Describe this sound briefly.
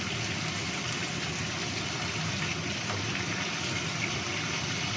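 Whole tilapia frying in hot oil in a frying pan: a steady sizzle, with a few faint pops.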